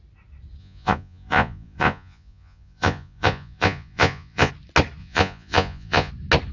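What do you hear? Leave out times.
Hammer striking nails into wooden planks: a few single blows.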